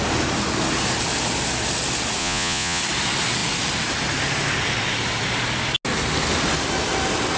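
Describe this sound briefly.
Road traffic on a wet street: a steady hiss of tyres on wet asphalt.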